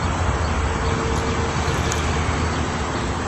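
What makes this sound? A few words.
traffic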